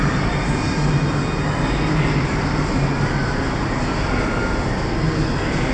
Oberkassel, Düsseldorf, Deutschland - Düsseldorf, Stoschek Collection, video installation
At the ground floor of the exhibition hall inside the left side of the hall. The sound of a three parted video installation. Recorded during the exhibition numer six - flaming creatures.
This recording is part of the exhibition project - sonic states
soundmap nrw - topographic field recordings, social ambiences and art places
Düsseldorf, Germany